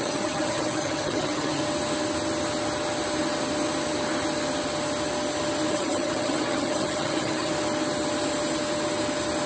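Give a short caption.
TIG welding arc burning steadily on steel plate, fed at about 125 A from an inverter TIG welder with the torch carried along by a motorised track carriage.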